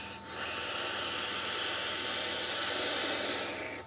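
A long draw on an iGo-W6 quad-coil rebuildable dripping atomizer: a steady hiss of air pulled through the atomizer as the coils fire. It comes as a brief hiss near the start, a short break, then one long hiss of about three and a half seconds that stops suddenly near the end.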